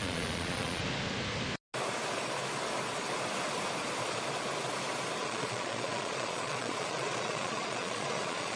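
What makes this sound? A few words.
waterfall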